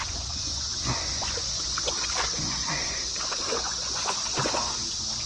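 Brood X periodical cicadas droning in a steady high chorus, with short splashes and sloshing of water as a hooked trout thrashes at the surface.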